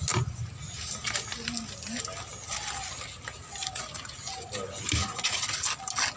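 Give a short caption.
Coconut-shell spoon scraping and knocking against a clay pot as pieces of lovi fruit are scooped out, with the rustle of a banana leaf.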